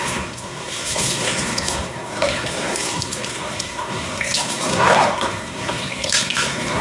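Cow being milked by hand into a small plastic jar: short streams of milk squirting into the container in a quick rhythm, with two louder, longer spurts about five and seven seconds in.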